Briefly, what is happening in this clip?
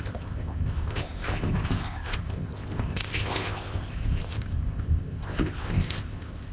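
Wind rumbling on the microphone aboard a fishing boat at sea, with a few short knocks and clatters on deck.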